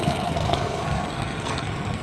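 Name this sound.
model airplane engine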